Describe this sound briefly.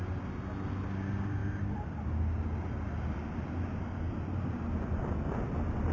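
Street traffic with trams running past on street track: a steady low rumble of motors and wheels, with a few short knocks.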